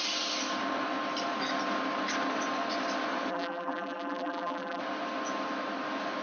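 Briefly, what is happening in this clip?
Hot canola oil sizzling in a cast iron skillet as the fried frog legs are lifted out.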